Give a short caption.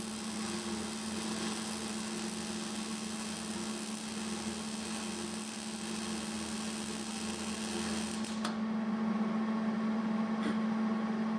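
Hobart welder's arc crackling and hissing as it welds the steel engine stand.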